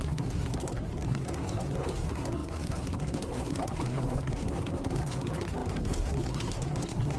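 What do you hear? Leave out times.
A car driving in rain: a steady low rumble of engine and tyres with many small ticks of raindrops hitting the car.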